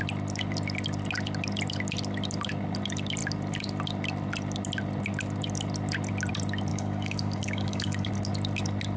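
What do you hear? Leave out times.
Aquarium air bubbler bubbling in a constant stream of small pops and drips over the steady low vibrating hum of a fish tank filter.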